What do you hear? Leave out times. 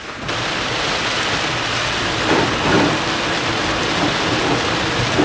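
Heavy typhoon rain pelting the car's windshield and body, heard from inside the cabin.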